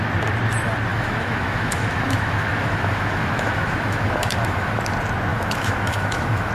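A vehicle engine idling steadily, with a low hum and a few faint clicks.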